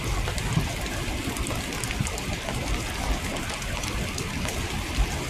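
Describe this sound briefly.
Light rain falling in a forest.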